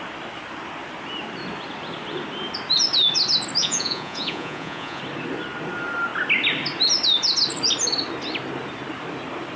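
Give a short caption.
Male meadow bunting singing.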